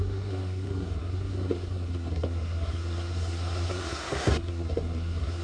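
Heavy construction machine's diesel engine running steadily with a deep hum, broken by a few short metallic knocks.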